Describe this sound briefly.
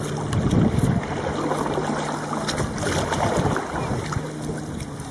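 Wind buffeting the microphone over small waves lapping against a kayak on open water, in uneven gusts.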